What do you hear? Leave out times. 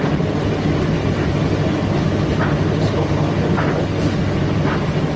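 Indesit IDC8T3 condenser tumble dryer running: a steady low rumble from the turning drum.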